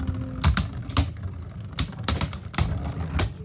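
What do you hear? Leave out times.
Two Beyblade spinning tops clashing in a plastic stadium.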